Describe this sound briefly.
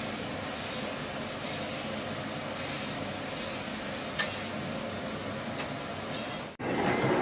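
Laser cutting a metal tube: a steady sizzling hiss.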